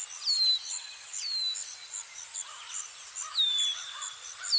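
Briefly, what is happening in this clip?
Ambient forest soundtrack.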